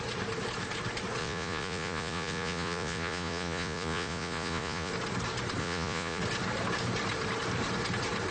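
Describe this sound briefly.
Potter's wheel running under clay being thrown.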